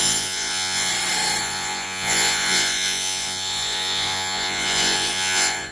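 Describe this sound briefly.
Steel bowl gouge ground against a spinning 180-grit diamond wheel on a bench grinder.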